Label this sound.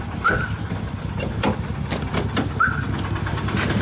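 knocks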